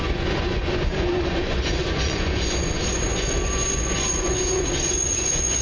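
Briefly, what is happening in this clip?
Freight train of covered hopper cars rolling past: a steady rumble and rattle of wheels on rail.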